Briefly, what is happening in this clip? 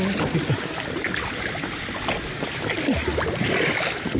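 Water lapping and trickling around a kayak as it is paddled slowly, with small irregular splashes and drips from the paddle.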